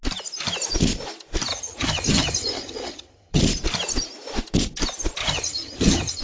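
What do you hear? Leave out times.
Arrows thudding into an archery target one after another in quick, irregular succession, with chirping in the background; the sound breaks off for a moment a few times.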